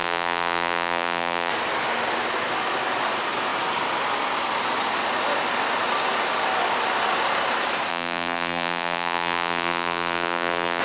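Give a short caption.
Volvo B9TL double-decker bus pulling away from the stop and driving off, its engine and road noise mixed with surrounding traffic.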